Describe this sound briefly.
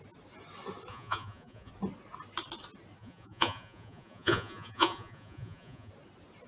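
Scattered clicks and taps of a computer mouse and keyboard, about eight at irregular intervals.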